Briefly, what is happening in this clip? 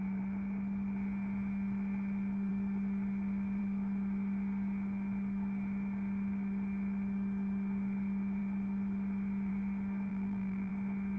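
Electric motor and propeller of a Bixler RC plane running at a steady throttle in flight, picked up by the onboard camera: a constant droning whine that holds one pitch.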